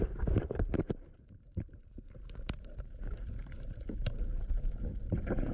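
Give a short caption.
Sea water sloshing and gurgling against a small fishing boat, with scattered knocks.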